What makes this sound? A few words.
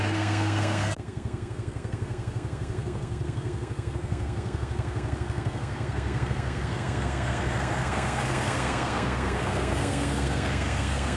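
road traffic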